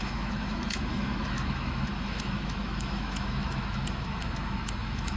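Steady low engine hum heard inside a parked car's cabin, with a sharp click about a second in and a few faint ticks after as a folding knife is handled.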